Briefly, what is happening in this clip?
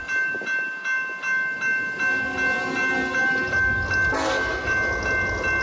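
Railroad grade-crossing bell ringing steadily while a diesel freight train approaches.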